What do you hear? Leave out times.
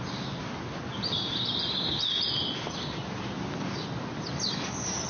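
Steady outdoor background noise with a small bird chirping.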